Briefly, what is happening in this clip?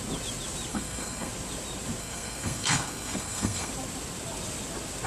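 Chickens clucking.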